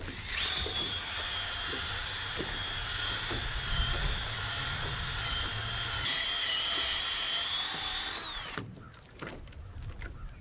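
Cordless drill turning a long, dull, rusty paddle bit through a wooden dock piling: a steady whine starts about half a second in and holds for about eight seconds. Its pitch wavers near the end, then it cuts off suddenly.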